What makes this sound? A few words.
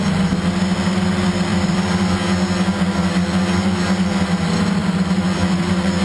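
RC aircraft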